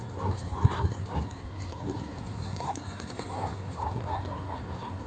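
Muscovy ducks and hens making short soft calls, scattered at first, then several in quick succession near the end.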